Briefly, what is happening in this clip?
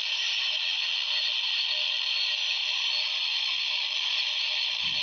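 Quansheng UV-K6 handheld radio's speaker hissing with receiver static while tuned in upper sideband on the 10-metre band. Faint steady whistle tones come and go in the static.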